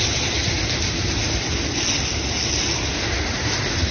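Steady rushing hiss of water spraying onto floor tiles, over a low rumble.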